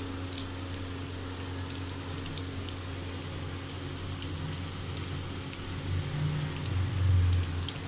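Sparse faint crackles and ticks of cumin seeds frying in hot oil for a tadka, over a steady low hum. A brief louder low rumble comes near the end.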